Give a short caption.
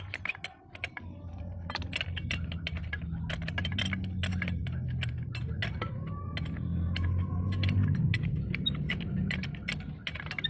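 Metal clicks and clinks of a box wrench working the bolts of a brush cutter's centrifugal clutch shoes as new clutch linings are fitted.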